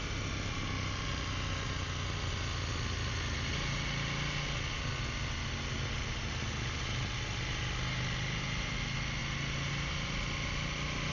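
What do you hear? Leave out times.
Motorcycle engine running at road speed, heard from on the bike with constant wind rush.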